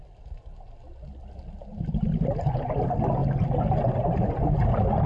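Water bubbling and gurgling, as of air bubbles rising underwater, growing much louder about two seconds in. A short high ringing tone sounds at the very start.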